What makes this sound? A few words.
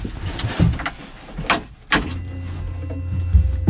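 UTV engine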